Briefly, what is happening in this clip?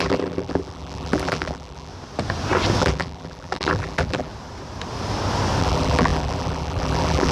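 Skateboard on asphalt: a run of sharp, irregular clacks and knocks as the board's tail pops and its deck slaps down.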